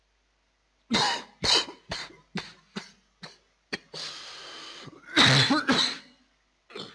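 A man coughing in a fit, set off by sniffing the fumes of a very old hot sauce. About half a second in come a quick run of short coughs, then a drawn breath, then one loud longer cough and a last one near the end.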